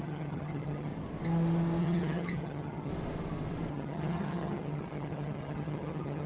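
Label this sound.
police siren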